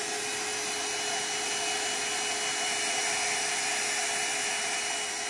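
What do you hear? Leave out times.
Hair dryer switched on and blowing steadily to dry a watercolour wash, with a steady whine over the rush of air.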